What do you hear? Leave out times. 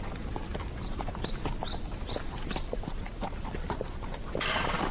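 Horses' hooves clip-clopping on a dirt track as two horses are ridden along.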